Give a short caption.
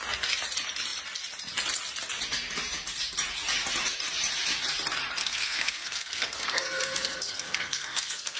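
Toy dominoes toppling in a chain: a continuous rapid clatter of many small pieces clicking against each other and the floor.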